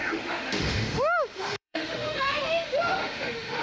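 A person jumping into a cave pool: a short splash under a second in, then a single rising-and-falling whoop, with people talking around it. After a sudden cut, voices continue over water sloshing.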